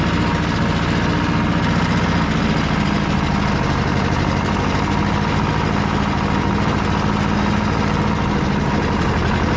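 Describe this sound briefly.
Small tractor's engine running steadily and loudly.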